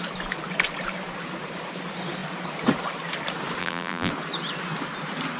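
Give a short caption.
Shallow creek flowing over stones, with footsteps splashing through the water and knocking on river stones. Birds chirp a few times.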